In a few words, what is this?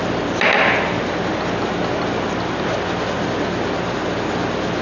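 tap handle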